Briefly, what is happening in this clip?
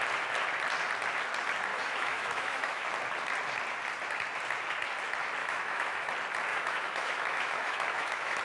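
An audience applauding steadily.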